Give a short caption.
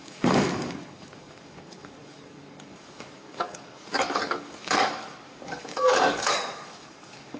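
Knocks and clatter of someone moving about and settling at a desk.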